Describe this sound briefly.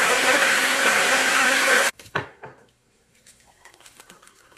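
Countertop blender blending fresh fruit juice.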